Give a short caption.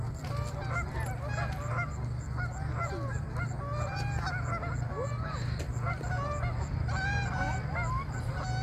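A flock of Canada geese honking.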